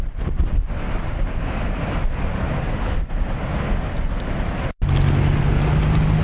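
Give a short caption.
Strong wind buffeting the microphone over heavy storm surf breaking on a rocky shore.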